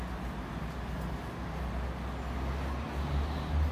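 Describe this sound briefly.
Steady road traffic rumble.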